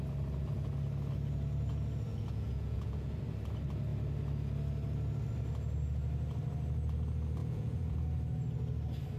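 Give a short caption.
Volvo B7TL double-decker bus's diesel engine and driveline heard from inside the passenger saloon.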